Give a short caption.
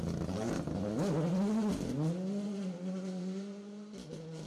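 Rally cars driven flat out on a tarmac stage, several in turn. Their engines rev hard, rising in pitch and dropping back again and again through gear changes. The sound is loudest as a car passes close by.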